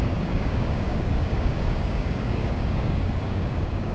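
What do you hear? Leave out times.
Steady low rumble of wind buffeting the microphone, mixed with the wash of rough ocean surf.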